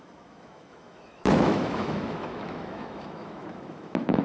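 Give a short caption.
Aerial fireworks.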